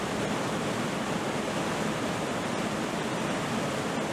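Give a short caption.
Small waterfall cascading over rock ledges into a stream: a steady, unbroken rush of falling water.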